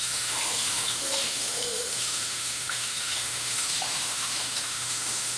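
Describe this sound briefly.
Kitchen tap running into a sink while a raw pork leg is washed under it.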